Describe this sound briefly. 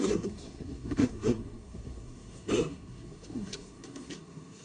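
Nichrome wire being pulled through the holes of an icemaker's ice cube cutter grid, rasping and scraping against the metal frame, with scattered clicks and a few louder knocks.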